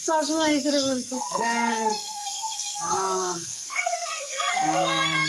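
A person's voice making several long, drawn-out wordless cries with wavering pitch, somewhat like howling.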